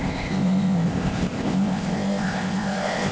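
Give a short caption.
VW Golf Mk1 GTI's four-cylinder engine running hard at high revs under full throttle, heard from inside the cabin. The pitch holds high and steady, dipping briefly and climbing back a few times.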